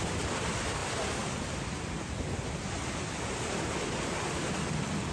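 Sea waves breaking and washing ashore in a steady rush that swells and eases, with wind rumbling on the microphone.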